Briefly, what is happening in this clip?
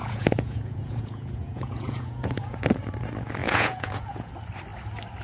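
Rubber boots wading through shallow muddy ditch water, sloshing and splashing with the steps, with a few louder splashes.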